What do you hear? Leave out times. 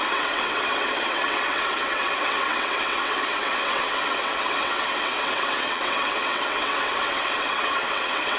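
Coal train's hopper wagons rolling past at a steady speed: a continuous, even rolling noise with a cluster of steady high-pitched tones over it.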